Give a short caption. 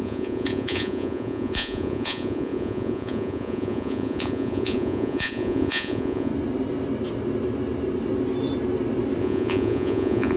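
Hand hammer striking a leaf-spring knife blade on a steel anvil.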